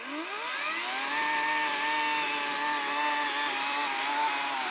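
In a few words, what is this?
chainsaw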